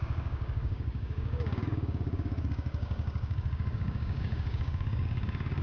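Motorcycle engine running while being ridden through traffic, heard from the rider's seat as a steady pulsing low rumble.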